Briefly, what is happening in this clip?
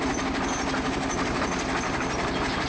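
Steam road vehicle running at a steady, unbroken level, with a dense mechanical noise and a few steady low tones underneath.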